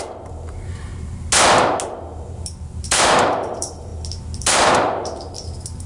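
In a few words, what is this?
pistol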